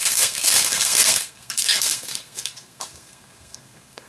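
Foil wrapper of a trading card pack crinkling and tearing as it is pulled open by hand, in several bursts that stop about two seconds in.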